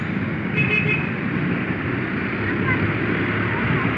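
Steady road and engine noise from riding a motorcycle through city traffic, with a short vehicle horn toot about a second in.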